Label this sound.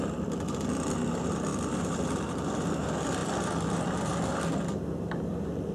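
model train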